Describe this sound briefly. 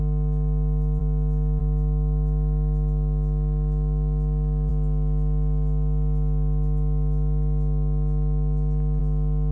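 A steady electrical hum, a low tone with a stack of overtones above it, unchanging in pitch and level throughout.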